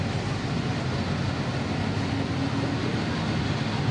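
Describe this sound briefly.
Diesel regional passenger train running past along the platform.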